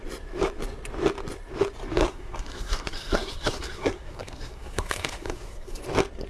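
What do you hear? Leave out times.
Shaved blender ice with milk powder being bitten and chewed close to the microphone: dense, rapid crunching that goes on without pause.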